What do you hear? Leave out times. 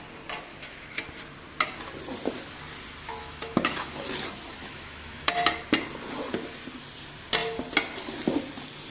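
Onions and chicken pieces sizzling in oil in a large aluminium pot while a long steel spatula stirs and scrapes through them. The spatula repeatedly knocks against the pot, which rings briefly with each strike.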